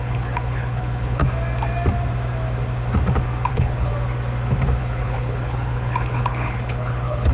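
Computer keyboard being typed on: scattered key clicks, then a quick run of keystrokes near the end, over a steady low hum.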